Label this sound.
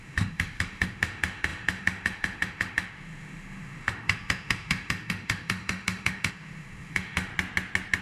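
scraper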